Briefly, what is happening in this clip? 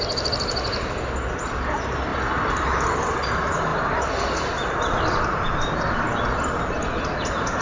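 Outdoor ambience: a faint, steady background hiss with small birds chirping and trilling on and off throughout.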